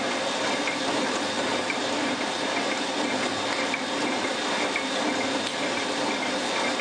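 Horizontal flow wrapping machine running steadily, wrapping and sealing sachets in film: a continuous, even mechanical running noise.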